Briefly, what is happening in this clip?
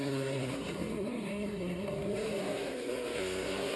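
Street stock race car's engine heard from inside the car at racing speed. Its pitch holds high.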